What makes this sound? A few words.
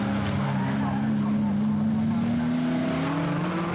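race car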